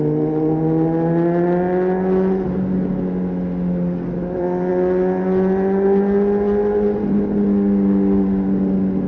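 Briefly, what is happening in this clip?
Honda CBR600RR inline-four with a Leo Vince aftermarket exhaust, heard on board while riding.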